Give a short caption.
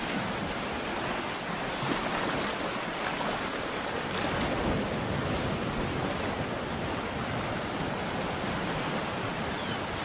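Ocean surf.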